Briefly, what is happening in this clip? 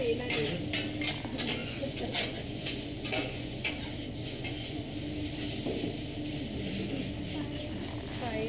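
Metal spatulas clattering and scraping on a hibachi griddle as a pile of noodles is stir-fried, with a light sizzle.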